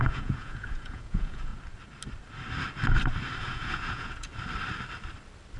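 Knocks and handling noise aboard a fishing boat: two heavy thumps, the louder about two and a half seconds in, and a few sharp ticks over a faint steady whir.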